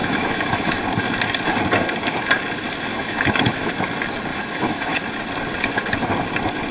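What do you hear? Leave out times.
A bike being ridden on the unpaved track to Cofete, heard through an action camera: a steady running noise with frequent irregular clicks and knocks as it jolts over the rough surface.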